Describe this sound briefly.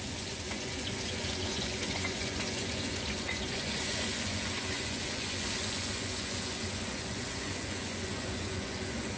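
Ground onion sizzling and frying in hot oil in an aluminium pot as it is scraped in and stirred with a wooden spoon.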